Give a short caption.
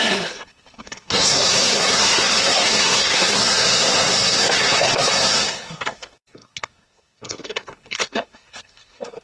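Bosch bench drill press running and boring holes into a wooden board, a steady motor hum under the noise of the bit cutting the wood.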